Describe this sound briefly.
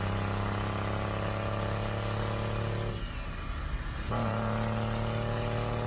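Heavy truck's diesel engine running loud and steady under load. The note breaks off briefly several times and comes back each time at a slightly different pitch.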